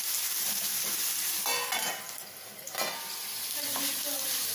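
Raw banana slices sizzling in oil in a nonstick frying pan as a steel spatula stirs and turns them, with a single sharp knock about three seconds in.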